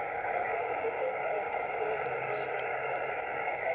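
Yaesu HF transceiver's speaker putting out steady band-limited static and hiss on the 20-metre amateur band, with faint whistling tones from distant signals coming and going: the channel is open with no station transmitting.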